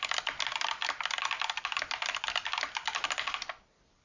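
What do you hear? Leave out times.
Continuous fast typing on a GK61 60% keyboard fitted with stock, unlubed Thicthock Marshmallow progressive linear switches (nylon housing, POM stem). The keystrokes sound hollow, with a bit of spring ping.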